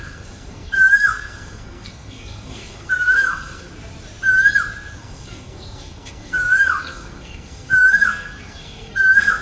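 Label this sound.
Asian koel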